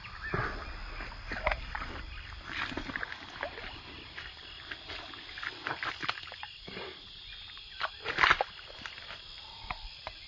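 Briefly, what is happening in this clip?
Snakehead fish thrashing in a shallow muddy puddle while held down by hand.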